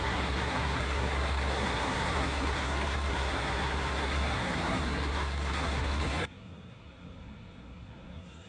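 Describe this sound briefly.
Train running noise.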